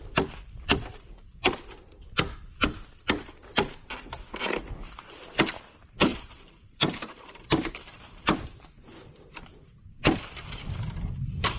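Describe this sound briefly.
Blade chopping bamboo.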